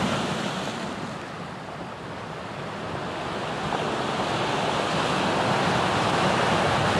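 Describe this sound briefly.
Ocean surf breaking on a rocky shore.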